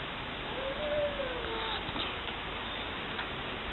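Steady background hiss, with one faint animal call about a second in that rises and then falls in pitch over about a second. A few faint ticks follow.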